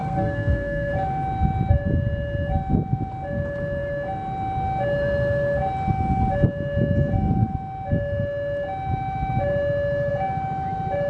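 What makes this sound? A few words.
railway alarm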